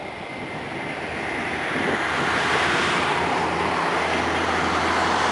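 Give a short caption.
Airbus A320's jet engines whining steadily as the airliner lines up.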